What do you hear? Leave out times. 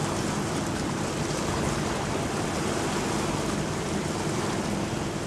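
Steady low hum of a ship's engine passing on the river, over an even rush of water.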